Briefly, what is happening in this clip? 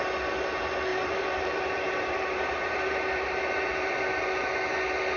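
HO-scale model coal train with Rio Grande diesel locomotives running along the layout track, a steady mechanical hum with a few held tones.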